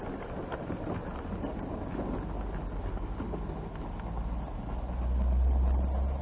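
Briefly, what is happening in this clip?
Model garden-railway train running along outdoor track, a steady rolling rumble with fine clicking.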